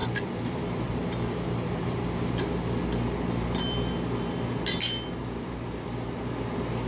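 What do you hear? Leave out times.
Metal spatulas clinking and tapping on the stainless-steel cold plate of a rolled-ice-cream machine as they chop through dry cereal.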